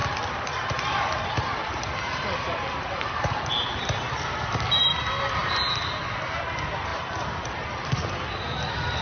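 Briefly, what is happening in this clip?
Volleyball being played in a large, echoing hall.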